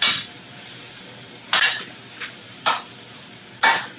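Tongs tossing bok choy leaves in a sauté pan: four sharp clatters about a second apart, over a faint steady sizzle with the heat turned low.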